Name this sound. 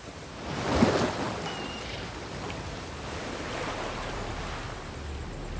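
ocean waves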